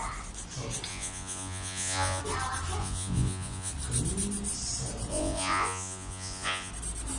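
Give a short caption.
Pencil scratching on paper in short scribbling strokes as part of a drawing is coloured in, with scattered clicks and knocks of things handled on a desk.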